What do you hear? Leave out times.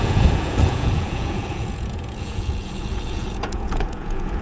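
Wind rushing and buffeting over the microphone, with road noise from a road bike descending at speed.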